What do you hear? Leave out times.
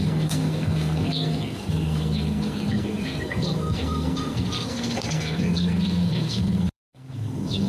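Small birds chirping and tweeting in short scattered calls over a low, steady hum.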